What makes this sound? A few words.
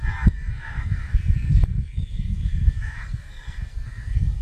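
peacock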